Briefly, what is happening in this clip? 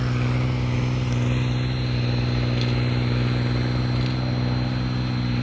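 Landini Mythos tractor's diesel engine running steadily under load while pulling a cultivator.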